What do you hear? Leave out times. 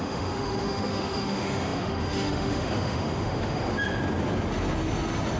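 A train running by.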